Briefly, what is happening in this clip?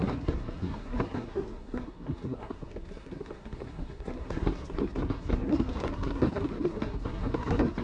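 E-mountain bike riding down a trail: wind rushing over the microphone, with tyres on the dirt surface and the bike rattling over bumps in constant, uneven noise.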